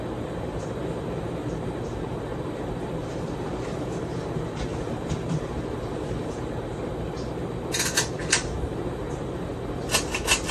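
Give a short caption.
Hunter Original 52-inch ceiling fan with a PSC motor and four blades running steadily, giving a low hum and whoosh.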